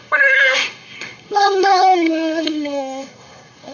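A toddler's high-pitched wordless vocalising: a quick rising squeal, a short high cry, then one long drawn-out call that slides down in pitch.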